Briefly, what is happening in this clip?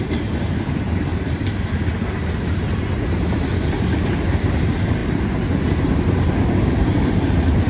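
Freight train cars rolling past at close range: a steady rumble of steel wheels on the rails with clickety-clack over the joints.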